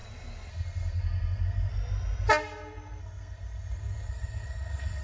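Approaching train: a low rumble builds up from about half a second in, with one short horn toot near the middle.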